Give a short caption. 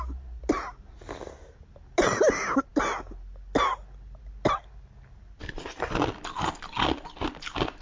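A person coughing in repeated fits, each a quick run of short coughs.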